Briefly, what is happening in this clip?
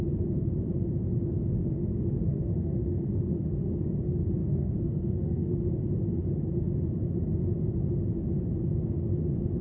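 Steady cabin drone of a Boeing 737-800 in flight, heard from a window seat over the wing: the CFM56-7B turbofan engines and the rush of air over the fuselage make a deep, even noise with a steady hum running through it.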